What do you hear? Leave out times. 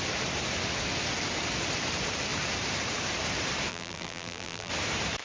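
Steady rain falling, an even hiss of drops.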